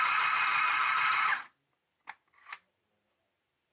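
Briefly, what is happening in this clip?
Westcott 15511 heavy-duty electric pencil sharpener sharpening a coloured pencil.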